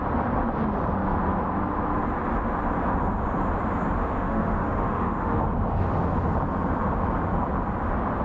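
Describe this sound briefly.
A car driving, with steady road and tyre noise.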